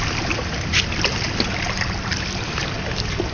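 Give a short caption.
Sea washing over a beach of rounded pebbles: a steady rush of water with many small clicks of stones knocking together.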